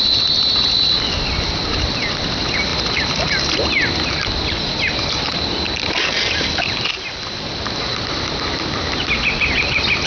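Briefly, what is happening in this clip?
Shoreline ambience: water sloshing, with scattered splashes, clicks and short high chirps.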